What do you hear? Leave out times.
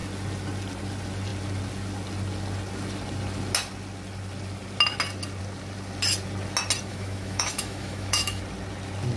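A metal spatula stirring, scraping and clinking against an aluminium wok while chicken and vegetables fry in it with a steady sizzle. The strokes come irregularly.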